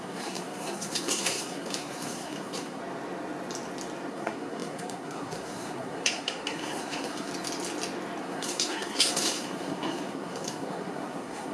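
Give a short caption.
Kitchen knife slicing into a peeled pineapple's juicy flesh to cut out the eyes: scattered short wet cuts and squelches with the odd click of the blade, over a steady low hum.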